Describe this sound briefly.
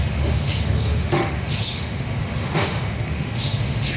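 Small birds chirping, many short high chirps in quick, irregular succession, over a steady low rumble.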